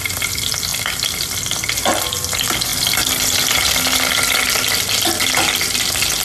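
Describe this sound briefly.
Green chillies and sliced onions frying in hot oil in a kadai: a steady sizzle that grows louder.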